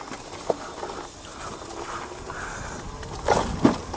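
E-bike tyres rolling over a wet gravel and dirt trail: a soft rough rolling noise with scattered small clicks and knocks, and a couple of louder bumps near the end.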